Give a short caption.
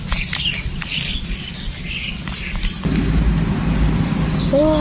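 Insects, likely crickets, trill steadily on one high tone.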